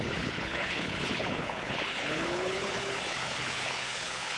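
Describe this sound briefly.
A lifted 4x4 SUV drives hard through a deep mud puddle.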